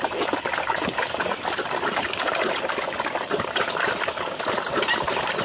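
Small black pigs and ducks feeding on wet mash of chopped greens: a dense, steady crackle of wet chomping, smacking and slurping.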